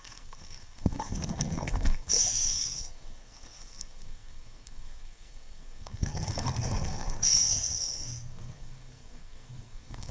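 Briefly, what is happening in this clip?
Underwater breathing of a diver close to the microphone.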